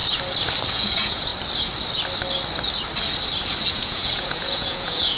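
Steady high-pitched chirring of insects, with short falling chirps repeating on top of it and a few faint clicks.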